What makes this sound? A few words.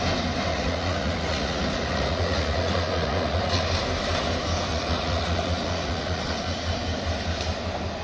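diesel locomotive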